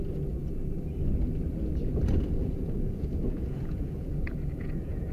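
Low, steady rumble of a vehicle, with a single brief click about two seconds in.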